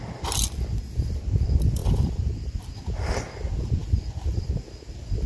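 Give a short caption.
Chipmunk rummaging in and cracking sunflower seeds in a metal tin.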